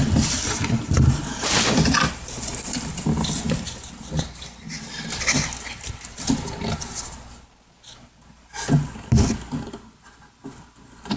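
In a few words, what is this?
rustling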